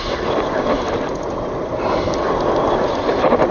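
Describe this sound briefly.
Steady noise aboard a small fishing boat at sea.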